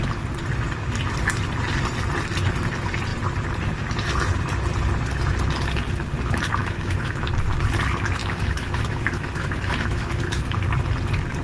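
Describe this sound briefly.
Pot of mung bean stew bubbling steadily on the stove, with faint crackles as it simmers and is stirred with a ladle.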